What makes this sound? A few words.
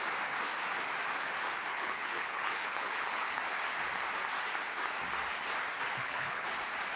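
audience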